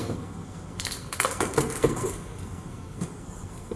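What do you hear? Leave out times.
Hands handling objects on a wooden play board, bending and knocking a flexible plastic tube against the board and a foil sheet: irregular clusters of clicks, taps and rustles.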